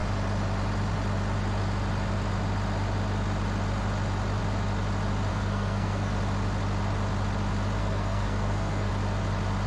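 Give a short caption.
Diesel generator set starting.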